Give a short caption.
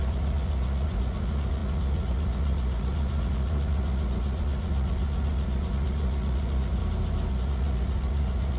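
Helicopter engine and rotor running steadily on the ground, heard inside the cabin.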